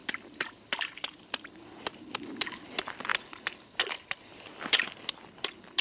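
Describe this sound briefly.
Hatchet chopping ice out of a frozen-over ice-fishing hole: a quick, irregular run of sharp chops with ice chips cracking and crunching, broken by a few short pauses.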